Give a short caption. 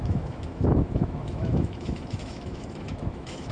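Chain hoist being worked to lift a RAM missile round: the chain runs through the hoist with ratchet clicks and clanks. The sound comes in irregular bursts separated by quieter stretches.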